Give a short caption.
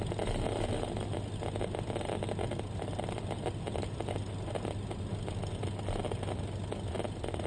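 Cessna 175's propeller engine running at a steady speed as the plane rolls along the ground, heard from inside the cockpit.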